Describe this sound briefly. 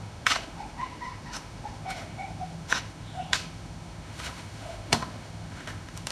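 Long-handled garden hoe chopping into soil and cut weeds.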